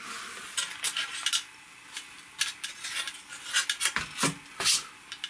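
Light plastic clicks and clatters from the TRS-80 Model 200 laptop's case parts being handled and fitted together, with the loudest knock near the end.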